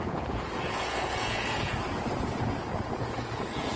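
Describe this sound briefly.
Steady mechanical drone of running rooftop HVAC units.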